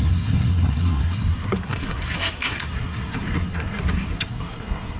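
Fishing kayak on the move on the river: a steady low rumble, with a cluster of sharp clicks and splashes about one and a half to two and a half seconds in and a single click a little later.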